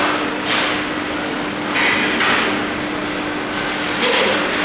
berlin, walterhöferstraße: zentralklinik emil von behring, kantine - the city, the country & me: emil von behring hospital, cafeteria
busy staff members, guests
the city, the country & me: september 6, 2012